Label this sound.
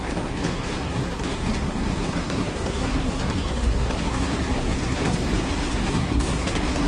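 train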